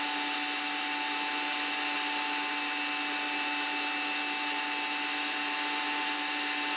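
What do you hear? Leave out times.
Cadence Orbit Colors 400 W stand mixer running at maximum speed while whisking egg whites.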